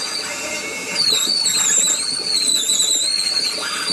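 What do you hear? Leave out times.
Oscillating multi-tool with a metal-cutting blade cutting through Nidacore polypropylene honeycomb core, in sped-up footage.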